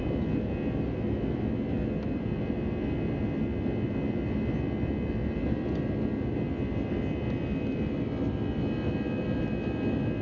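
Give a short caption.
Airbus A320's jet engines at takeoff thrust, heard from inside the cabin over the wing through the takeoff roll, lift-off and initial climb. The sound is a loud, steady rumble and rush.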